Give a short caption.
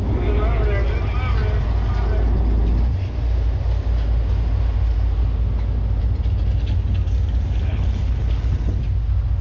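Offshore sportfishing boat's engine running with a loud, steady low rumble.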